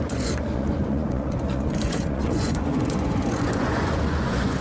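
Fishing boat's engine running with a steady low rumble, mixed with wind on the microphone, with a few short sharp clicks.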